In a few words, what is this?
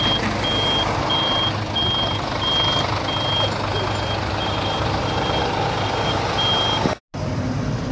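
reversing alarm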